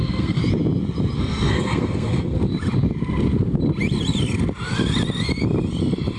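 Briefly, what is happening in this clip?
Arrma Big Rock RC monster truck driving on a dirt track: its electric motor and gears whine, rising and falling in pitch with each burst of throttle, over a steady low rumble.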